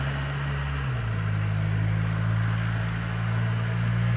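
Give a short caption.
Boeing 767-300F freighter's jet engines as it taxis past.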